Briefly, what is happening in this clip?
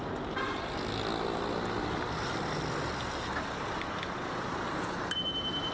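Road traffic noise from cars and trucks, heard while riding along a highway.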